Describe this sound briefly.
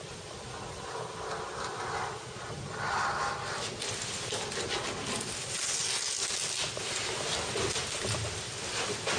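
A sharp knife trimming excess pressure-sensitive laminate sheet: faint, scattered short scraping strokes and light clicks.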